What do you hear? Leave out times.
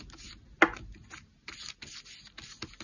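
Foam ink-blending tool rubbed over a paper tag.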